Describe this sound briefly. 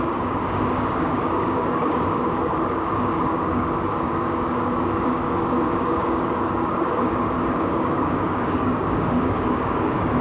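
Montreal Metro Azur (MPM-10) rubber-tyred metro train running between stations, heard from inside the car: a steady running noise with a whine from the traction drive. The whine's pitch holds steady.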